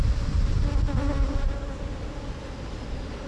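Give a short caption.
A swarm of wild honeybees buzzing steadily around their exposed comb, a continuous hum.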